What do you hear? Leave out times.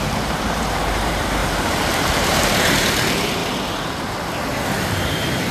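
A convoy of cars, vans and motorcycles driving past on a highway: a steady engine and tyre noise that swells as each vehicle goes by.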